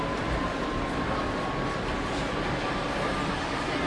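Tram running, heard from inside the car: a steady rumble of wheels on rails with a thin electric motor whine that rises slowly in pitch.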